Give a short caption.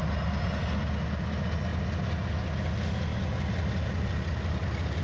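Norfolk Southern freight train rolling past with a steady heavy rumble of wheels on rail. Thin, steady wheel-squeal tones run over it.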